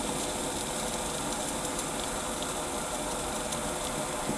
Poznan, Kochanowskiego street - kettle warm up/cool down
boiling water for tea in a tin kettle. Buildup and part of the cool down. (sony d50)